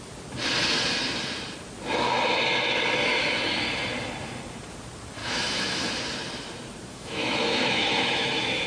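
A woman's faint, slow breathing: two deep breaths in and out while resting in a yoga child's pose.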